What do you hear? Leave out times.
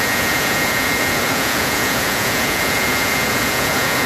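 Rolls-Royce/Snecma Olympus 593, Concorde's turbojet, running steadily on a ground test rig: a loud, even rush of jet noise with a steady high whine.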